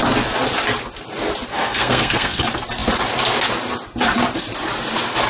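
A shipping box being opened and its packaging handled: continuous rustling and crinkling with scattered clicks and knocks.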